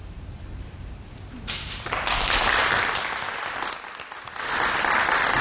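Congregation applauding, starting suddenly about one and a half seconds in over a low room hum, easing off briefly, then picking up again.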